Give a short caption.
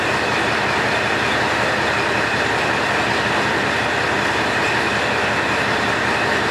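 KiHa 47 diesel railcar standing at the platform with its diesel engine idling: a steady low throb under a continuous mechanical hum.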